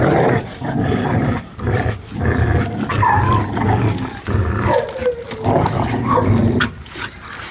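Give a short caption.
Dogs growling in repeated bursts while playing tug-of-war over a rope toy, with a few short high cries that fall in pitch.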